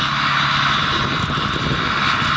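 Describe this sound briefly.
Diesel engine of a narrow-gauge peat railway locomotive running steadily as it hauls a loaded train of peat wagons.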